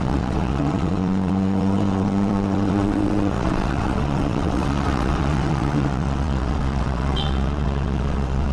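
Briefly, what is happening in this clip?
Kawasaki ZX-10R inline-four with an Akrapovic exhaust running in city traffic, heard from just behind, its pitch rising and falling as the throttle opens and eases.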